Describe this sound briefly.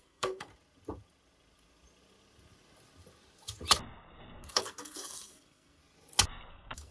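Things being crushed under a car tyre: a series of cracks and crunches in several short takes that cut off suddenly one after another.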